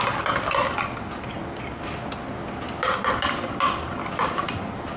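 Sharp clinks and taps of a spoon and glassware: a few in the first second, then several more from about three seconds in.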